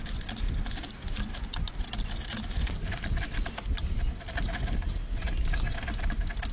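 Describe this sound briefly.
Hand chisel pushed through wood, paring shavings from a joint cut: a run of dry scraping and crackling clicks over a low rumble.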